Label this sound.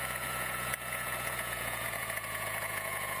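vehicle engine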